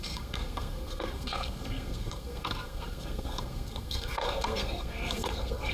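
One-wall paddleball rally: sharp, irregularly spaced knocks of paddles hitting the rubber ball and the ball striking the wall, the loudest a little past halfway.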